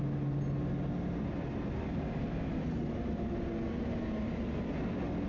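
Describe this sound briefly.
Scania OSC11 11-litre six-cylinder turbo CNG engine of a rear-engined Scania L113CRB bus, heard from inside the passenger cabin while the bus is under way.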